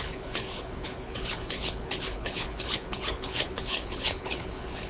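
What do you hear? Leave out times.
A deck of playing cards being cut and shuffled in the hands.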